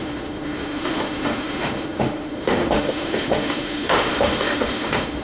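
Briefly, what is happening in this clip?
Steel ladle stirring thick vada curry in a stainless steel kadai over a steady low simmer, with a handful of sharp clinks as the ladle hits the pan.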